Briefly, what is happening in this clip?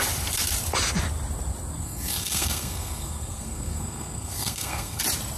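Golf club striking a ball.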